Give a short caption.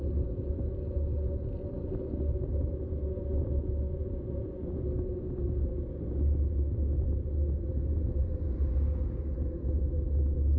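Wind rumbling on a bicycle-mounted GoPro's microphone while riding, with steady road noise from the tyres on wet asphalt.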